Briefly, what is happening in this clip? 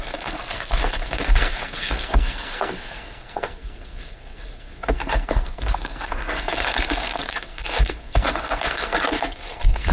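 Foil packs of Panini Prizm football cards being handled, crinkled and torn open, with cardboard box handling.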